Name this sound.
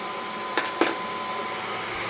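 wrench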